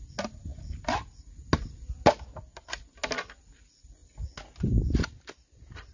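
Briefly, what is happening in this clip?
A steady high-pitched insect drone.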